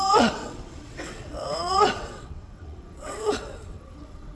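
A woman's wordless high-pitched cries, three of them about a second and a half apart, each ending in a steep downward slide in pitch, the first the loudest. They are the sounds of religious ecstasy, 'drunk in the Spirit', in which she cannot speak.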